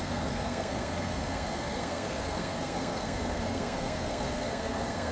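Steady drone of running refrigeration compressors, with the hiss of a brazing torch flame as a valve joint is heated for brazing.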